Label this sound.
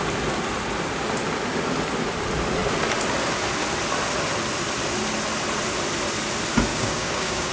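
rain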